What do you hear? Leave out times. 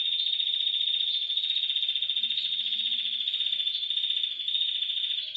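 Female ashy tailorbird giving its long rapid trill ('ngetir').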